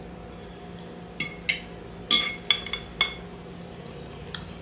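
Metal serving spoon and fork clinking against a glass bowl and a plate while potatoes are scooped out: about half a dozen ringing clinks bunched in the middle, the loudest a little past two seconds in.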